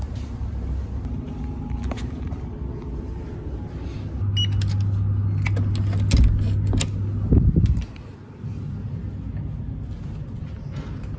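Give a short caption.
Luggage trolley wheels rolling along a hotel corridor with a low, steady rumble.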